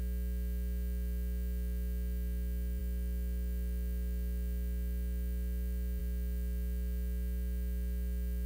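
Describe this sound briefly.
Steady low electrical hum with a stack of evenly spaced overtones; no other sound stands out.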